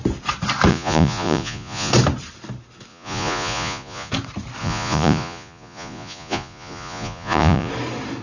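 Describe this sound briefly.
Hands handling the cardboard box and plastic parts of a toy playset: rubbing, scraping and knocks.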